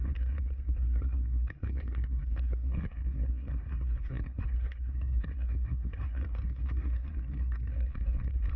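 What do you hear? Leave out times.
Wind buffeting a GoPro's microphone during a fast mountain-bike descent, a heavy, steady rumble mixed with the noise of tyres and bike on a rough dirt trail.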